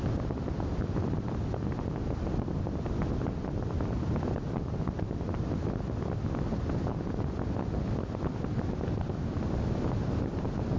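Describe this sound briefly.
Steady wind rushing over the microphone of a camera on a moving car, with a low rumble of tyre and road noise.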